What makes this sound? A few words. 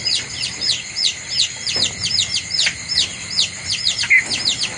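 chicken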